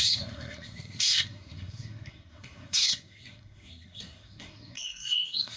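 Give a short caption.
Oriental magpie-robin singing in a fighting mood.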